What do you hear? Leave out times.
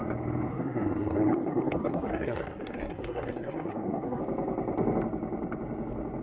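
Kawasaki KLR 650 single-cylinder four-stroke engine running under load on a loose dirt trail, with wind and chassis clatter on the bike-mounted camera. In the last part the sound turns duller and the revs rise and fall repeatedly as the rear wheel spins in loose dirt on a climb that was hard to get up.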